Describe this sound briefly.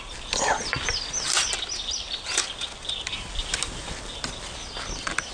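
A few sharp metallic clicks from handling the Marlin Model 60 .22 rifle.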